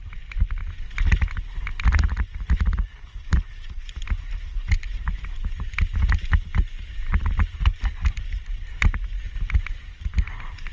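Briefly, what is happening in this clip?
Camera rattling loudly in its mount as a mountain bike runs fast down a rough trail: a constant, irregular rapid clicking over a steady low rumble of riding noise.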